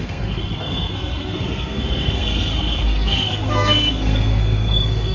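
Low engine rumble of a passing vehicle, building about halfway through and staying strong, over a thin steady high tone.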